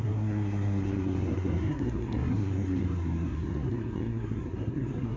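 Kawasaki sportbike's inline-four engine running at low, steady revs as the bike rolls slowly up to a queue at a junction.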